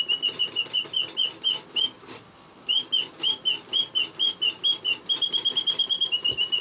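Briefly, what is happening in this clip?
Mechanical singing-bird automaton whistling a birdsong.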